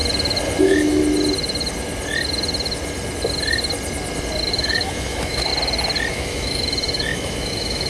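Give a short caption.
Frogs calling at night.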